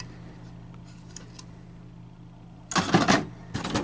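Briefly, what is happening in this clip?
Computer expansion cards clattering and scraping against each other and the cardboard box as hands rummage through it and lift a card out.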